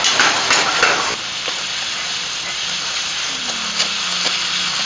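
Oxy-fuel cutting torch hissing as it cuts through a steel blank, with sharp crackles in the first second or so, then a steady hiss. A faint low hum joins about three and a half seconds in.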